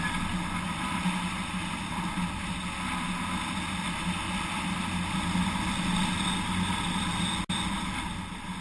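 Airflow rushing past the onboard camera of a quarter-scale Bergfalke IV model glider in flight: a steady rushing noise with a constant low hum. It drops out briefly about seven and a half seconds in, then fades out near the end.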